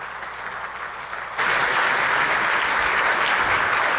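Audience applauding, the clapping growing sharply louder about one and a half seconds in.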